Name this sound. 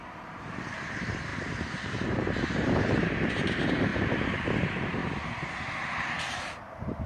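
wind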